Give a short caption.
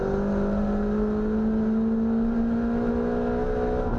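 The engine of a small manual-gearbox race hatchback, heard from inside its cabin, running hard under racing load.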